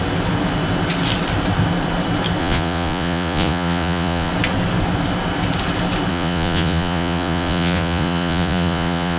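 Pickleweed's succulent stems being snapped and stripped by hand in a plastic colander: irregular small crisp snaps and rustles, the sharpest near the end, over a steady low hum.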